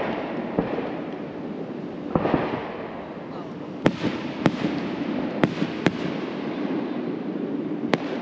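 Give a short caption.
Aerial firework shells bursting in a series of sharp bangs, some in quick clusters, with people talking in the background.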